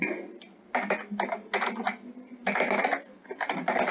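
Computer keyboard typing: short runs of quick keystroke clicks with brief pauses between them.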